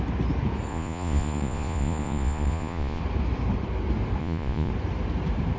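South Western Railway class 701 electric multiple unit rolling past at low speed, its wheels on the rails making a steady low rumble.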